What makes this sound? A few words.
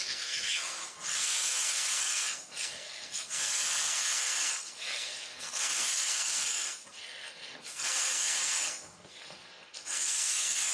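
beach ball inflation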